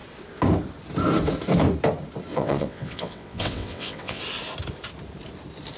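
Dull clunks and a scrape as a partly assembled Fiat 126 BIS engine block is handled and tilted on a cardboard-covered bench. There are a few knocks, the loudest about two seconds in, then a softer rubbing scrape.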